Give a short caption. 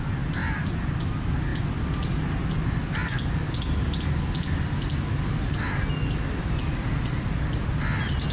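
Outdoor animal calls: a crow cawing now and then over a constant run of short, high-pitched chirps, with a steady low rumble underneath.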